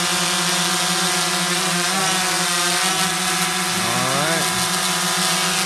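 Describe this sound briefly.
DJI Phantom 4 quadcopter's four propeller motors spinning up for takeoff.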